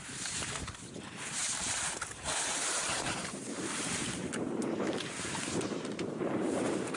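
Wind rushing over the microphone together with skis scraping over the snow, a steady rushing noise that grows louder about one and a half seconds in.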